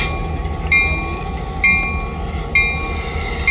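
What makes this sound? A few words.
locomotive bell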